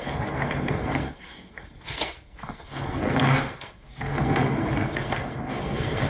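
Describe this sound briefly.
Swivel TV turntable being turned by hand under a plaster sculpture: a faint grinding rumble from the rotating base.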